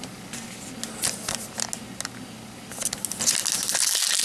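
A trading-card pack wrapper is torn open and crinkled, a loud crackly rustle starting about three seconds in. Before it there are a few faint taps.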